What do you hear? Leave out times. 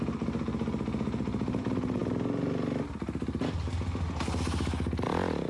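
Dirt bike engine running hard and being revved, its pitch rising and falling as it accelerates and eases off. There are several abrupt cuts between takes.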